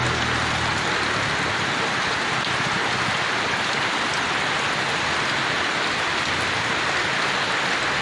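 Steady rain falling on dense foliage and palm fronds, an even hiss with scattered drop ticks. A low hum underneath fades out about half a second in.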